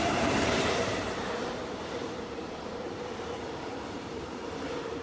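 Electric train passing below, a rushing rumble with a steady hum, loudest about half a second in.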